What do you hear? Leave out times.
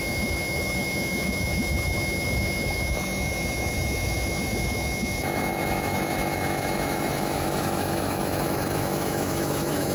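A restored scallop-type ring air blower's electric motor is switched on and spins up.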